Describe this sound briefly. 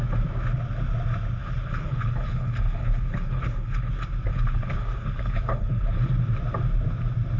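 Wind buffeting the microphone and water rushing along the hull of a heeled racing yacht under sail.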